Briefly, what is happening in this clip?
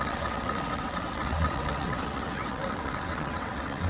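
Truck engine idling steadily, with voices in the background.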